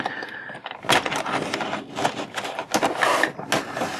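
Hobby knife cutting open a plastic blister pack: scratchy scraping and crackling of the plastic with sharp clicks, the loudest about a second in and a cluster around three seconds in.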